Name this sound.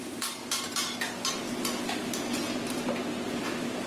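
spatula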